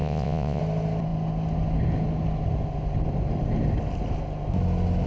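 A Tartan 37 sailboat's inboard engine running steadily at slow speed, a low even hum over light water wash. The hum grows louder and fuller about four and a half seconds in.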